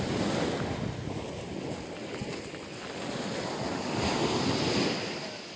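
Wind buffeting the microphone over small waves breaking on a pebble shore, gusting louder about three and a half to four and a half seconds in.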